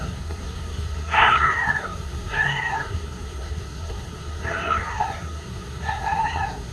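Teacup Yorkie puppy crying in her crate at night: about five faint, high whines that rise and fall, every second or two. It is the distress crying of a new puppy left alone in the crate. A faint steady hum runs underneath.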